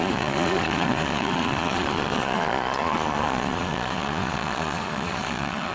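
Diesel engine of a telescopic handler running as the machine drives away, the sound slowly fading.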